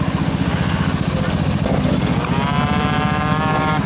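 A scooter's small engine running with a steady low pulse. A little past halfway a long pitched call sounds over it, rising a little and then held for about a second and a half before stopping.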